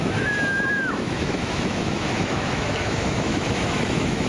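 Hawker Hurricane's Rolls-Royce Merlin V12 engine droning steadily as the fighter passes overhead, mixed with wind buffeting the microphone. A short high whistle-like tone sounds about half a second in and dips at its end.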